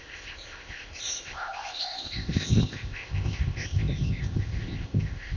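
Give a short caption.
Mallard ducks quacking among other bird calls, over a steady low rumbling noise.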